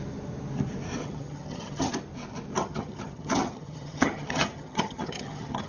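Scissors cutting the packing tape along a cardboard box's seam: a run of short, sharp, irregular snips starting about one and a half seconds in.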